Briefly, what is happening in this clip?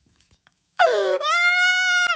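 A person screaming.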